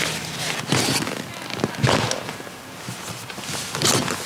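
Rustling and a handful of knocks and thuds as camping and bike gear is handled, the loudest knock a little over one and a half seconds in.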